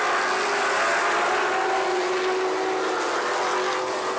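A pack of late model stock cars at race speed: many V8 engines running together in a loud, steady chorus, their pitches sliding slightly lower as the field passes through the turn.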